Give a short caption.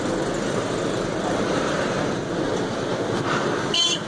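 Steady road traffic noise.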